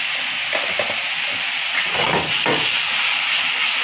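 Chicken cubes sizzling steadily in oil in a nonstick frying pan, stirred and tossed with a silicone spatula. Several short knocks and scrapes from the spatula and pan come in the second half, the loudest about two and a half seconds in.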